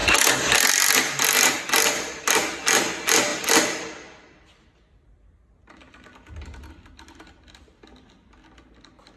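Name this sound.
impact wrench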